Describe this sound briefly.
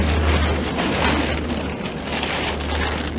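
Plastic tarp rustling and crackling as it is handled and spread.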